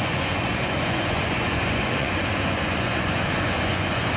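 Boeing 737 airliner's jet engines running steadily as it taxis, a loud, even rushing noise.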